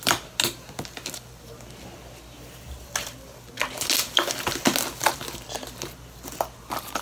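Homemade slime being stretched, squeezed and kneaded by hand in a plastic bowl, giving irregular sticky squelches and crackles. The loudest cluster comes about four seconds in.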